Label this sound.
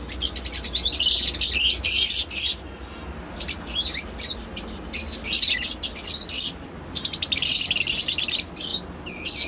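lovebird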